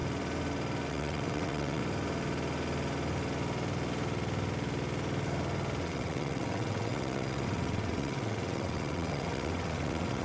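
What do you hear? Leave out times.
Small 3.5 hp gasoline engine running in a wooden boat.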